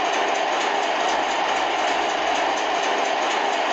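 Reely Motor Sound Simulator truck-sound module playing a simulated truck engine idling through its small speaker: a steady, loud, noisy drone without changes in pitch.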